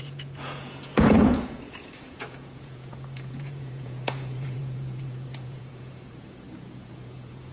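Small metal clicks and clinks as an aftermarket short-throw shifter is handled and a bolt is backed out of its body by hand, with one louder knock a little over half a second in as the shifter is set down on the bench. A low steady hum runs underneath.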